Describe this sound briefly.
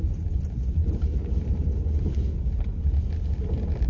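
Honda Ridgeline pickup heard from inside the cab, driving over a snowy, rutted dirt track: a steady low rumble of tyres and drivetrain.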